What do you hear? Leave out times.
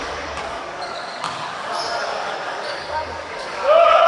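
A basketball being dribbled on an indoor court, faint knocks echoing in a large hall.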